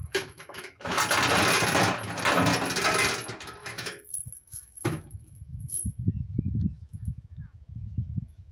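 A metal chain clinking, then rattling and dragging noisily against a rusty steel drum for about three seconds, with a sharp clank or two after it. Then only a low, uneven rumble.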